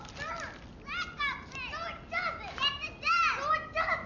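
Children's high voices calling out and shrieking as they play, several short cries overlapping.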